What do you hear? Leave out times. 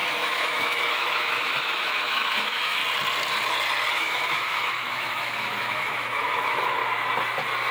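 Carlisle & Finch #18 electric trolley, an early 1900s 2-inch gauge toy run on DC, running around its track: a steady mechanical whir of its motor and gearing with its wheels on the steel rails.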